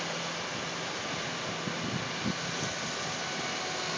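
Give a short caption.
Tall three-wheeled tripod beach vehicle's engine running steadily, under an even hiss of surf and wind.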